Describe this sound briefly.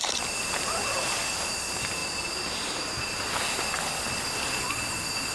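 Cats crunching dry kibble from a metal tray.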